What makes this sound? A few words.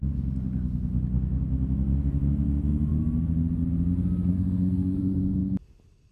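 engine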